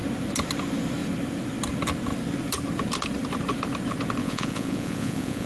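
Light, irregular clicks and taps of brass clock-movement parts, about nine of them, as the plate of a Schatz 400-day anniversary clock movement is fitted over the wheel pivots. A steady low hum runs underneath.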